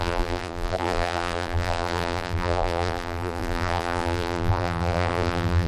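Feet wading and splashing through a shallow, running river, with irregular sloshing over steady rushing water. A low wind rumble on the microphone grows near the end.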